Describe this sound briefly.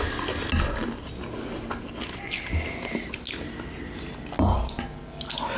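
Metal fork clinking against a glass dish and a ceramic bowl as noodles in soup are scooped and served.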